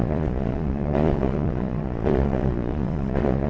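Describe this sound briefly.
JR West 225 series electric train running over the jointed rails of a railway bridge: a steady rolling rumble and hum.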